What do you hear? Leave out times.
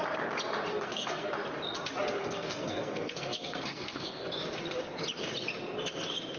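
Echoing sports hall with scattered voices, over frequent sharp taps and thuds from fencers' footwork on the piste.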